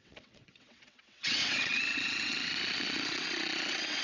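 A power saw starts suddenly about one and a half seconds in and runs steadily, cutting into corrugated plastic drain tile, with its pitch wavering slightly under load.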